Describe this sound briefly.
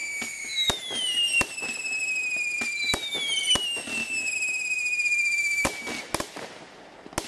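Standard Fireworks 'Interstellar' single-ignition firework cake firing shot after shot.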